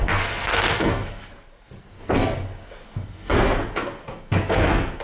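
A door banging: loud slams about a second apart in the second half, with noisy scuffing before them.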